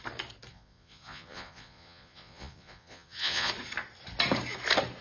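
Pages of a thick paperback book being riffled and turned by hand: soft papery rustles and flicks, which get louder and busier about three and a half seconds in.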